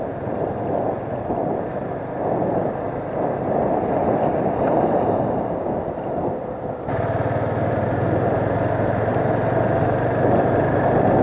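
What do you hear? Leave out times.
Motorcycle under way at road speed: a steady rush of wind and road noise with the engine's low hum underneath, growing gradually louder.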